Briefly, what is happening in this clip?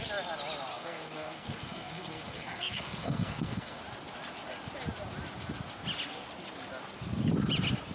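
Steady hiss of water spraying from a sprinkler, with faint voices of people talking.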